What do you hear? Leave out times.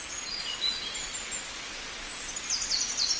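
Many short, high-pitched chirps and trills, some rising and some falling, over a steady background hiss.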